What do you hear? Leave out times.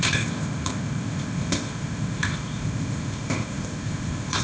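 Metal potato masher knocking and clinking against the sides and bottom of a stainless-steel pot while boiled potatoes are mashed into puree.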